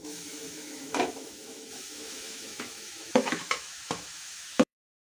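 Grated carrot sizzling as it hits hot ghee in a steel kadai, with a perforated steel skimmer scraping and clinking against the pan several times as it is stirred in. The sound cuts off suddenly near the end.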